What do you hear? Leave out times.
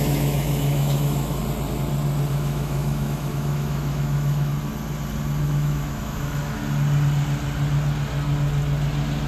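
Ariens Ikon zero-turn riding mower running steadily with its blades engaged, cutting grass as it drives across the lawn and back.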